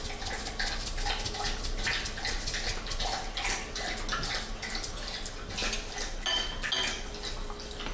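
Dog lapping water in quick, irregular splashy laps, with two sharper clicks about two thirds of the way through.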